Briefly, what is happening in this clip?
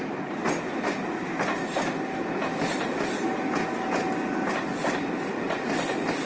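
Class 47-hauled passenger train rolling past, its wheels clicking over rail joints in a steady rhythm.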